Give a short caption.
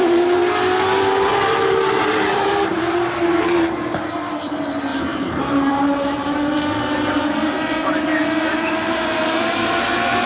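Several small race car engines running hard around a dirt oval, their pitch rising and falling as they go through the turns and down the straights.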